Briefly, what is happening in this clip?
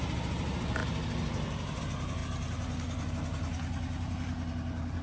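1955 Mercury M100 pickup truck driving past close by and pulling away.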